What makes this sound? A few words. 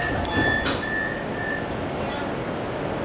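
door warning beep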